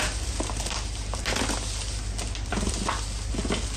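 Plastic rice flour packet crinkling as flour is poured from it into a measuring cup, with scattered light clicks and rustles.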